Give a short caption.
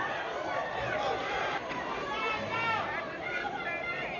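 Spectators chattering, many voices talking over one another at once.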